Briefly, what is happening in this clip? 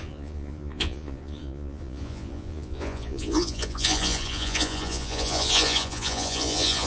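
Seasoning liquids poured from bottles into a pot of bubbling broth, in two longer spells of pouring, with sharp clicks of bottle caps and bottles being handled over a steady low hum.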